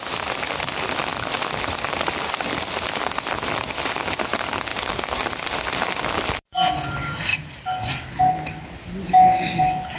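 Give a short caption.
Steady rain falling, an even hiss throughout.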